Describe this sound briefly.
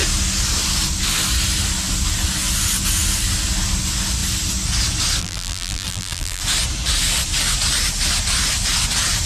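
Aerosol spray-paint can hissing, in quick repeated bursts mixed with a few longer sprays, as paint goes onto a steel bulldozer equalizer bar.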